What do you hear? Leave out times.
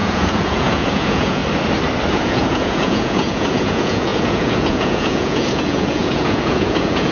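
R32 subway train standing at an elevated platform with a steady hum.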